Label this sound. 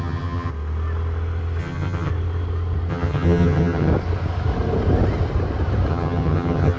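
wind noise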